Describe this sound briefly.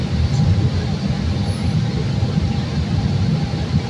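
Steady low rumble inside a CTA Red Line rail car, with a faint steady hum, as the train comes to a stop at the station platform.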